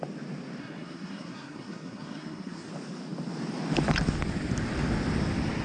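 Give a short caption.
Waves breaking and washing up a sandy beach, with wind buffeting the microphone.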